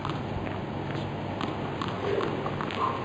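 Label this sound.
tennis ball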